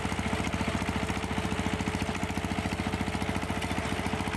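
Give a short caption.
Tobata Yanmar TC 10 walking tractor's single-cylinder diesel engine running steadily under way on a dirt road.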